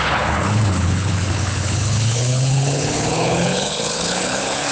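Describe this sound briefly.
High-performance cars accelerating hard away one after another, their engines revving up and dropping between gears.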